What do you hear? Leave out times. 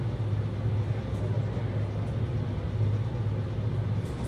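Room tone: a steady low hum with an even rumble beneath it, and a few faint scattered clicks.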